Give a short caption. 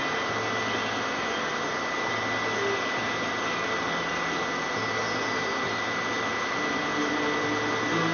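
A steady rushing noise with a thin, constant high whistle, and faint low hums that come and go underneath.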